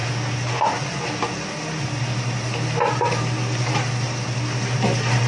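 A steady low hum with a few short, sharp sounds: one about half a second in, a quick pair about two and a half seconds in, and a fainter one near the end.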